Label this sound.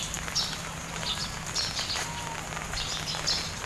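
birds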